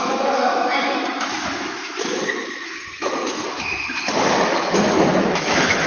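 Badminton doubles rally in a large hall: a string of sharp racket hits on the shuttlecock and thuds of footwork on the court, with short shoe squeaks and voices in the background.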